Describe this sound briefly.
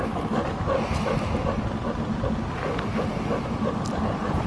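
Two Labrador retrievers tugging and scuffling over a rubber ball on dry grass.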